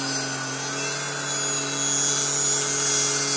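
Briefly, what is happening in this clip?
Miter saw making repeated plunge cuts to cut a row of slots in a wooden board.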